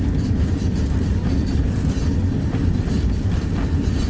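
Inside the cabin of a Boeing 737-800 rolling fast along a wet runway: a loud, steady low rumble of engines and wheels, with a hiss of air over the fuselage.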